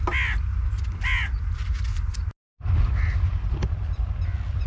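Crows cawing: two loud caws about a second apart, then, after a brief gap of silence, fainter calls, over a steady low rumble.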